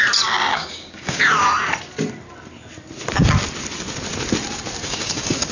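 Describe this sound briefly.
Congo African grey parrot chicks calling, a series of whistle-like cries that each fall sharply in pitch.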